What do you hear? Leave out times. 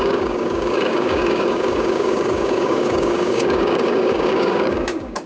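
Benchtop drill press switched on and running steadily while a 1/8-inch twist bit drills a hole through the die-cast aluminium top of a Hammond 1590BB enclosure.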